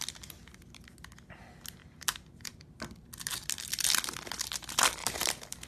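A foil trading-card pack wrapper being torn open and crinkled by hand: irregular crackling rustles, loudest a little past halfway through.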